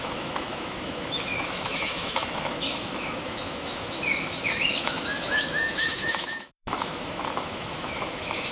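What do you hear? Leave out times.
Forest songbirds calling.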